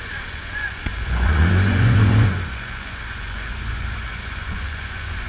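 Side-by-side off-road vehicle's engine revving hard for about a second and a half as it pushes up against the waterfall ledge, its pitch rising, holding, then dropping back to idle, over the steady rush of falling water.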